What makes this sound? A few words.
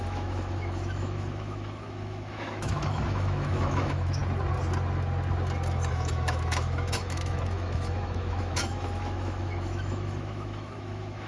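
diesel engine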